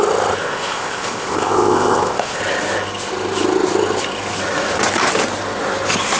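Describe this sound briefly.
Domestic cat purring steadily.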